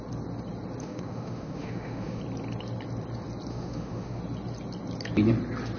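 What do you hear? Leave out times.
Water and trapped air being flushed out of a thin hose end held under water in a pot, a faint steady bubbling and trickling as the excess air is purged from the line.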